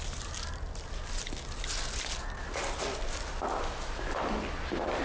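Soft footsteps on a wooden floor, a few even steps in the second half, over a quiet room hum.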